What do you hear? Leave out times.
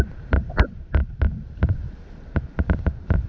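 Water splashing and sloshing with many irregular knocks and low thumps, from a caver moving through a flooded underground river.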